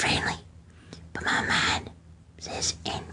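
A person whispering in three short bursts separated by pauses.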